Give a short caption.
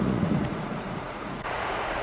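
Steady outdoor background noise picked up by a camcorder microphone, with no distinct event.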